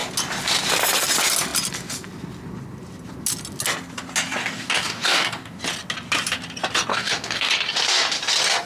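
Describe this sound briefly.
Metal clatter and scraping from a Picogrill-style stainless steel fire pit being assembled by hand: the thin stainless fire bed flexing and rattling, and the steel rod frame clinking against it. The clatter comes in several bursts with short pauses between.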